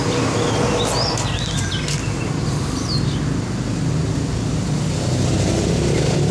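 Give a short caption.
A road vehicle passes.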